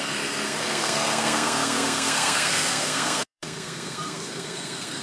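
Steady outdoor background noise with a motor-vehicle hum that swells over the first three seconds. The sound drops out for a moment about three and a half seconds in, then returns as a steadier wash with faint high tones.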